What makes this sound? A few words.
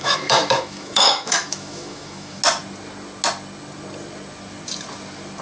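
spoon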